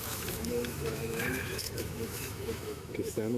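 Crowd chatter: many people talking at once in overlapping voices, with no single clear speaker.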